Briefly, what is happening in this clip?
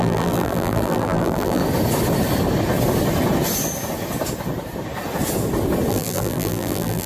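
Konark Express passenger train running along the rails, heard from on board: a loud, continuous rumble of wheels on track that eases briefly a couple of times.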